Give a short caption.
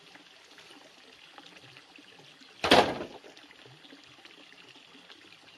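Steady outdoor background noise with a few light knocks.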